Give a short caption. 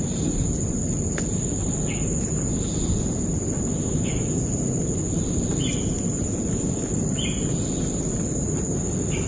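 Steady high-pitched insect chirring, a fast pulsing trill that goes on without a break, with scattered short bird chirps over a low background rumble.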